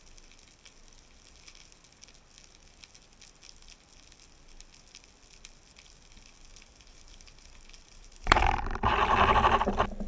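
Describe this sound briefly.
Underwater sound from a spearfisher's camera: mostly a low hiss with faint ticks.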